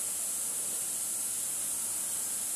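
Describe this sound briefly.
Screw air compressor running steadily: a constant hum under a strong, high hiss.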